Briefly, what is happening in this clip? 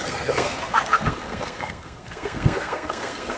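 Seaside wind buffeting the microphone over shallow sea water lapping, with faint voices now and then.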